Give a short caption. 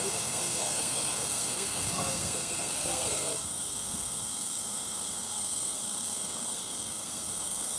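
Narrow-gauge steam locomotive standing with steam hissing loudly.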